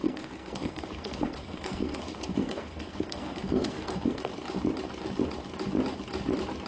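Sewing machine stitching free-motion embroidery through a terry towel: a fast, even run of needle strokes with louder knocks coming irregularly about twice a second.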